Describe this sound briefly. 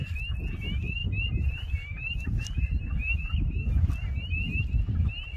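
A dense chorus of spring peepers: many short, high, rising peeps overlapping continuously, with wind rumbling on the microphone underneath.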